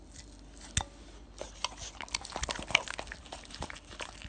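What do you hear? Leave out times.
A boxer dog eating pieces of boiled chicken breast from a hand.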